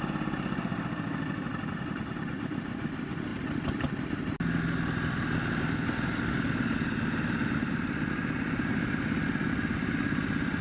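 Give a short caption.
Single-cylinder diesel engines of two-wheel walking tractors running steadily under load while working through deep mud.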